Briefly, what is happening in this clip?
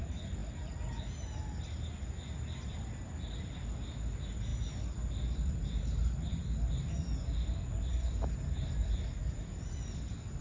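Outdoor ambience of many birds chirping and calling, with roosters among them, over a steady low rumble.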